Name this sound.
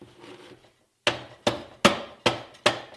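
mallet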